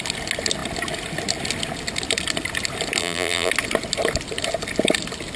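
Underwater sound picked up by a camera held below the surface while snorkeling: a low steady water hiss with scattered irregular clicks and crackles.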